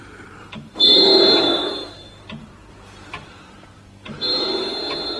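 A man takes two deep, open-mouthed breaths, one about a second in and one near the end. Each is a rasping wheeze with a high whistle in it, the sound of clogged lungs, likened to an out-of-tune organ.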